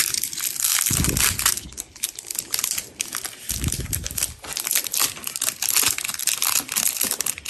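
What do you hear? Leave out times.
Foil wrapper of a Pokémon card booster pack crinkling and crackling as it is torn open and pulled apart by hand, with two dull low bumps along the way.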